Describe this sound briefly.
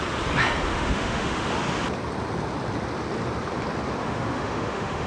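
Creek water running over rocks in shallow riffles: a steady rushing hiss.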